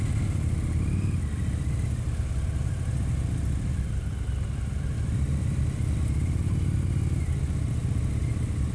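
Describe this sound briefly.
Harley-Davidson touring motorcycle's V-twin engine running under way, a steady low rumble throughout.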